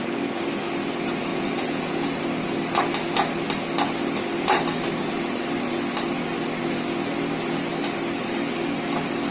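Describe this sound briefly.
Scattered sharp clicks and light clinks from hands stuffing spice filling into fried bitter gourds on a steel plate, over a steady low hum.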